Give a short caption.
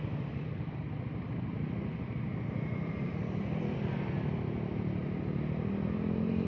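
Motorcycle engine running on the road, its pitch rising and falling as speed changes, under a steady rush of wind and road noise.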